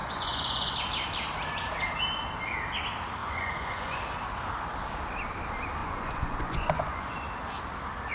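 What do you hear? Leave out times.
Woodland ambience: songbirds singing in several short bursts of high, trilled phrases over a steady background hiss, with a few faint ticks.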